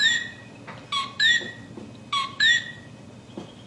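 Three high two-note whistled calls, evenly spaced about a second apart: each a short low note, then a higher note that rises a little and falls away.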